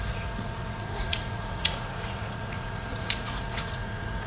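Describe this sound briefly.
Close-up eating sounds: chewing, with scattered sharp clicks and smacks as grilled chicken is picked off the bone by hand. A steady low hum runs underneath.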